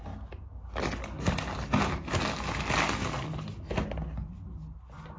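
Thin white protective packaging wrap crinkling and rustling as it is pulled off a new camera, in irregular bursts that die down about three and a half seconds in.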